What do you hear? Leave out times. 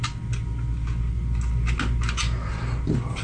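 Scattered light clicks and taps of plastic and metal parts being handled as a small screw is backed out and the flexible printed circuit is lifted out of an old Trimline telephone handset; several irregular clicks.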